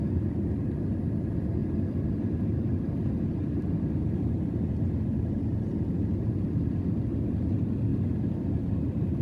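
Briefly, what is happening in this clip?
Steady jet-airliner cabin noise inside an AirAsia Airbus A320-family jet climbing out after takeoff: engine thrust and rushing air make an even, unbroken low rumble.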